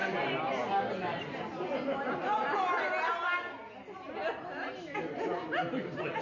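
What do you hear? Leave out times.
Several people talking at once.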